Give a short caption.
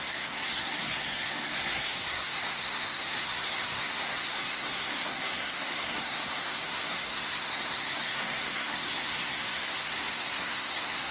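Wet abrasive blasting nozzle spraying a water-and-abrasive mix onto steel as it strips rust, a loud steady hiss.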